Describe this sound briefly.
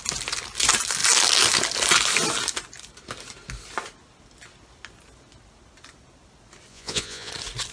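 Cellophane shrink-wrap being picked at, torn and crumpled off a card-deck box.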